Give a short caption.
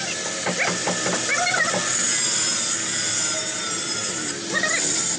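Electric angle grinder with a thin cut-off disc cutting stainless steel square tubing: a hissing, high-pitched grinding noise, with short clicks and clinks of the steel tubes being handled.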